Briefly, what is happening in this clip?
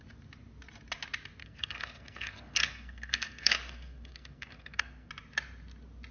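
Small plastic toy police truck.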